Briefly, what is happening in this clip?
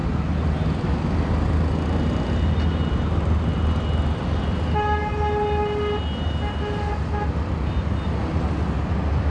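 Heavy mixed road traffic of cars, buses, motorcycles and auto-rickshaws, with a steady low engine rumble. Vehicle horns toot now and then.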